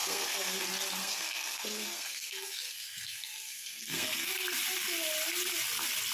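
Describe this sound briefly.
Hot oil sizzling loudly in a pan as boiled potato cubes are tipped into oil with cumin seeds; the sizzle eases a little.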